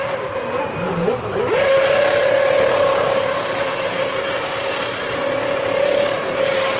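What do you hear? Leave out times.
Formula 1 car doing donuts, its engine held at steady high revs while the rear tyres spin and squeal.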